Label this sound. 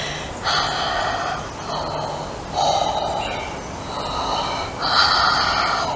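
breathing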